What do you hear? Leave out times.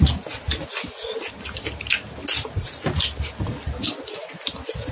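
Fingers wiping the last dal off a stainless steel plate and being licked clean.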